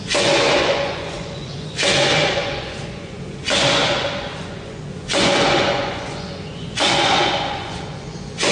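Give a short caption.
A forearm striking a 'Kamerton Shilova' makiwara (striking post) in forearm-conditioning drills.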